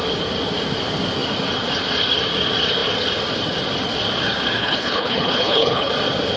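Harbour tugboat's diesel engines running under load as it pushes against a large container ship's hull: a steady rumble with a steady high whine above it.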